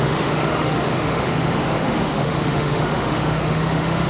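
Steady city street noise with a continuous low engine-like hum, typical of motor traffic.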